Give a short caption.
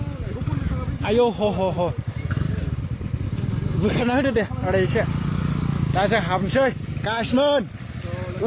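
People talking, with a motorcycle engine running steadily underneath the voices.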